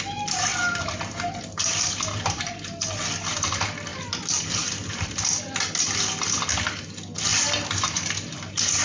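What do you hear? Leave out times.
Soaked tamarind pulp being squeezed and kneaded by gloved hands in a stainless-steel strainer: irregular wet squishing and scraping.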